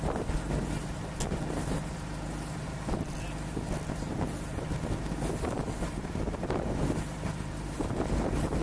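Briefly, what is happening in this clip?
Boat engine running with a steady low hum, with wind rumbling on the microphone.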